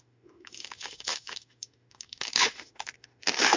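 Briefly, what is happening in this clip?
Foil trading-card pack wrappers being torn open and crinkled.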